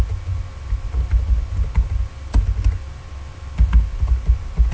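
Typing on a computer keyboard: irregular key clicks over dull, low thumps.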